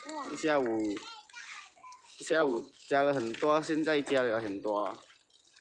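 People talking in short phrases throughout, speech that the recogniser did not write down as words.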